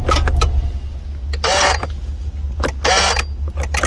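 Low steady hum in a car's cabin with the engine not running, broken by a few light clicks and two brief rustling noises.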